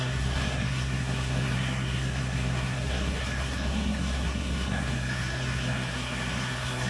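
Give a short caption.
Kubota BX23S compact tractor's three-cylinder diesel engine running steadily as the tractor works.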